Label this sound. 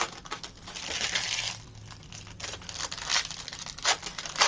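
foil wrapper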